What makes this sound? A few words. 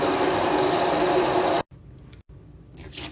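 running water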